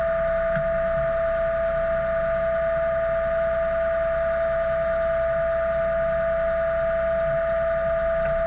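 Combine harvester running steadily at working speed: a constant high whine held on one pitch over a low engine rumble.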